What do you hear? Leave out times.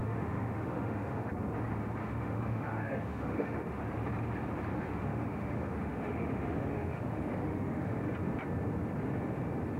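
Jet airliner cockpit noise during final approach and landing: a steady rush of engine and airflow noise with a constant low hum.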